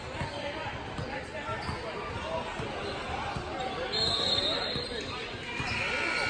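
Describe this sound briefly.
Basketball game sounds in a large echoing gym: a ball bouncing on the hardwood court amid players' footsteps and voices.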